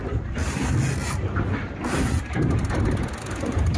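Big-game fishing reel clicking rapidly and evenly under the load of a hooked southern bluefin tuna, with two short bursts of hiss about one and two seconds in and a steady low rumble underneath.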